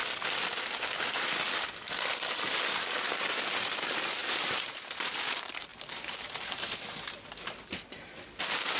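Plastic courier mailer bag crinkling and rustling as it is handled and opened, then the clear plastic bag around a knitted jumper rustling as it is pulled out. The rustling is loudest in the first half, quieter for a few seconds, then loud again near the end.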